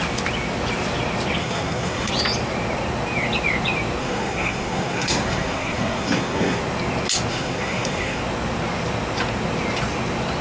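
Steady background hiss with a few small clicks and one sharp plastic click about seven seconds in: a plastic side-release seat-belt buckle snapping shut. Faint short chirps between about one and a half and four and a half seconds in.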